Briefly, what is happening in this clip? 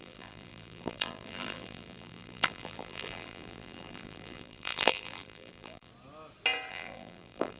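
Sharp metal clanks and scrapes of chapatis being turned and handled on a flat iron griddle and steel plate, over a light sizzle.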